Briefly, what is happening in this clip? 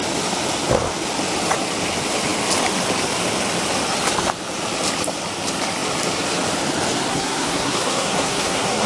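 Water rushing steadily over a spillway into a pool, with a few brief knocks.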